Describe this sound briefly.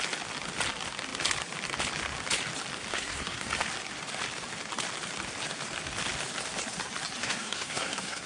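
Heavy rain falling steadily, with many sharp drops ticking close by.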